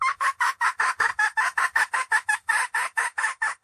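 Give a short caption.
Junglefowl hen calling.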